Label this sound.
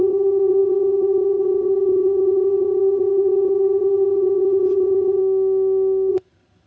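test tone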